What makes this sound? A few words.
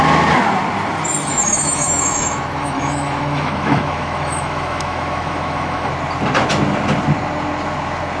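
garbage truck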